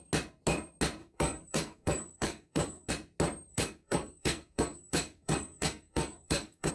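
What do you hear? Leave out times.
Hand-forging a red-hot blade of very hard crusher-blade steel.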